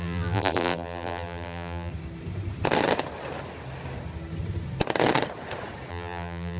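Aerial fireworks shells bursting overhead: three loud bursts about two seconds apart, each a quick cluster of sharp bangs, over a steady low rumble.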